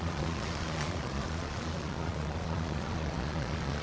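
Sea-Doo GTX personal watercraft engine running at low idle speed, a steady low hum, under a constant wash of water and wind noise on the microphone.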